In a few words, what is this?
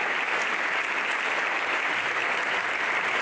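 applause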